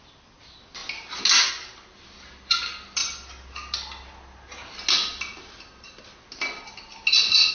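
Metal clinks and knocks as a thin metal bicycle mudguard is handled and tried against the front fork of a homemade moped: several separate sharp knocks, then a quicker rattle near the end.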